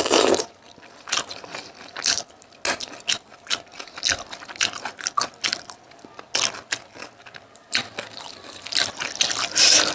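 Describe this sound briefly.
Eating by hand: fingers mixing and scooping rice with chicken curry on a steel plate, with wet chewing and crunching. The sounds come as many short clicks and crackles.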